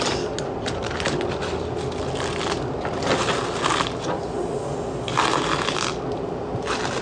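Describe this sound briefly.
Foil crisp bags and plastic snack wrappers crinkling as they are handled, in irregular bursts with quieter stretches between.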